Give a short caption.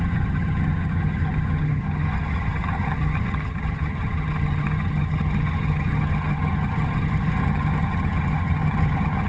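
Honda CBR1000RR's inline-four engine running at low revs, heard close from the fuel tank, with a steady low hum.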